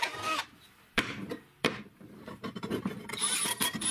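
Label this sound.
step drill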